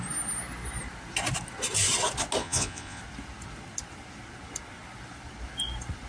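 A few faint clicks and a short rustle as a hand handles the boxed metal truck decoration and switches its small lights on, with one sharp click close to two and a half seconds in. After that only a few faint ticks.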